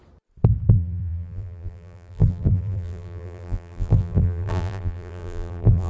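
Open-air lake ambience: an uneven low rumble of wind buffeting the microphone with small waves, starting after a short quiet, with scattered sharp knocks and a brief hiss about four and a half seconds in.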